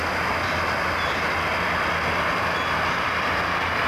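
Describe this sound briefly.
De Havilland Canada DHC-6 Twin Otter floatplane's twin PT6A turboprop engines and propellers running in flight, with a steady low propeller hum.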